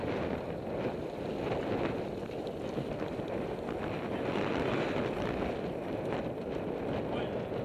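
Wind rushing over the microphone of a camera on a moving bicycle, mixed with tyre noise and short rattles and knocks from the bumps of a rutted dirt road.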